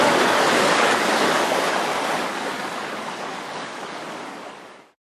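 Steady rush of ocean surf breaking on a beach, fading out gradually over about five seconds into silence.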